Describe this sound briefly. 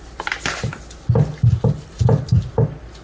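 Gloved hands slapping and patting seasoning into a whole red snapper on a wooden cutting board.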